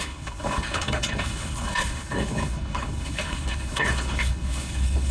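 Hands handling cables and fittings inside a metal-and-plastic display shelf: scattered small clicks and rattles, with a sharper click about four seconds in, over a low steady hum.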